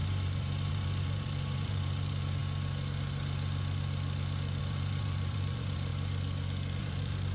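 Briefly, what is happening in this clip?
Turbocharged BMW straight-six engine idling steadily, a constant low hum. It is running for a crankcase-pressure test: heavy blow-by is pushing pressure up from below, which the owner puts down to a probably worn-out engine.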